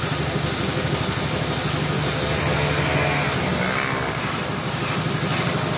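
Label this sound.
motor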